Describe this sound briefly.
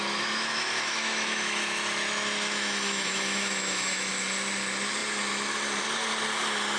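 Super Stock class turbocharged diesel pulling tractor engine at full throttle under heavy load while dragging the sled, running at a steady pitch.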